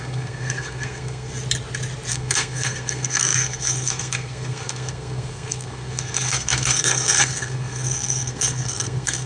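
Metal circular knitting needle clicking and scraping as cast-on stitches are slid along the needle and cable: scattered light clicks, the sharpest about two and a half and six and a half seconds in, and short scraping hisses. A steady low hum runs underneath.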